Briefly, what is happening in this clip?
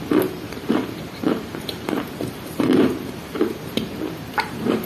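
A person chewing a mouthful of chalk and clay soaked in milk, close to the microphone.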